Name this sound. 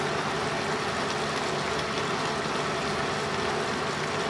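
frying pan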